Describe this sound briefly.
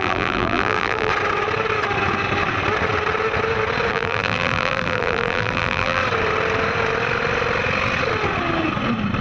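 600 cc kart cross motorcycle engine revving hard under racing load, heard from inside the cockpit.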